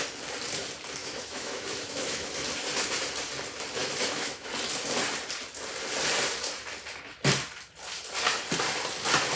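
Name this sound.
plastic bag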